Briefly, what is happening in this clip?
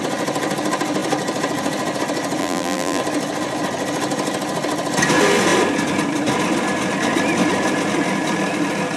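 Chrysler three-cylinder two-stroke outboard motor running steadily with its lower unit in a barrel of water, on its first run after years of sitting.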